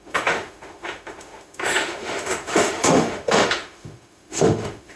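Steel twist link chain rattling and clinking as it is handled and laid on a wooden workbench, with tools knocked about on the bench. A run of irregular rattles and knocks, loudest a little past halfway, with another sharp knock near the end.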